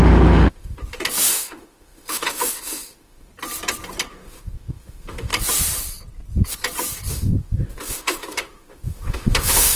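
A large old crawler tractor engine running, cut off abruptly under half a second in; then a John Deere Model A two-cylinder tractor being started by hand-turning its flywheel, about seven short, noisy mechanical bursts a little over a second apart, with the engine not yet firing after sitting for months.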